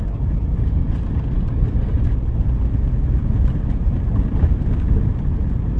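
Steady low rumble of road and engine noise inside the cabin of a Toyota Rush SUV with automatic transmission, driving along a street.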